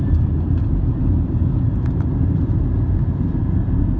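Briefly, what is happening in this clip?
Airbus A321's jet engines spooling up, heard from inside the cabin.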